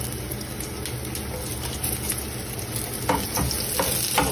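Sliced red onion sizzling in hot olive oil in a nonstick pan as a spatula stirs it, being sautéed. Several sharp taps and scrapes of the spatula against the pan come in the last second and a half.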